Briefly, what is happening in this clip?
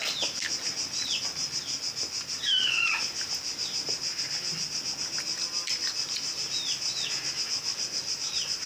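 Small birds chirping.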